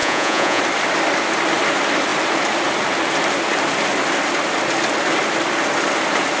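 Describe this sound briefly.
Heavy rain pouring down steadily, an even, unbroken hiss of rainfall.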